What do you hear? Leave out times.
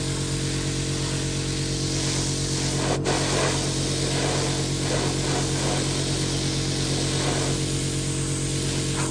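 Gravity-feed airbrush spraying paint: a hiss that starts and stops.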